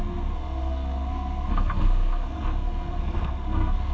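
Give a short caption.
Excavator heard from inside its cab, engine and hydraulics running steadily as a low drone with a few held tones while the boom and bucket work.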